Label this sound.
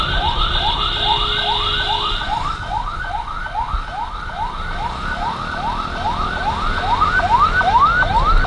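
siren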